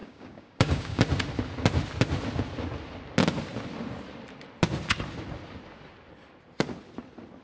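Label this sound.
fireworks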